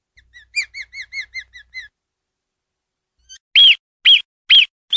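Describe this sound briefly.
A string of rodent calls. It opens with a European ground squirrel's high, squeaky whistles.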